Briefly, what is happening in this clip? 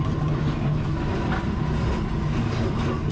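Tram running along the track: a steady low hum with clattering over the rails.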